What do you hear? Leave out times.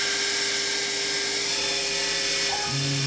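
Mini mill spindle motor running steadily at speed with a centre drill in the chuck, a constant whine over a mechanical drone.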